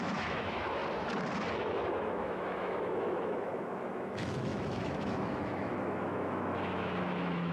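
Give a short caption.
Anti-aircraft guns firing in rapid, sustained volleys with heavy bursts, over the drone of aircraft engines, as warships come under air attack.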